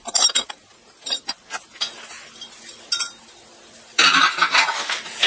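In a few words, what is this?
metal clatter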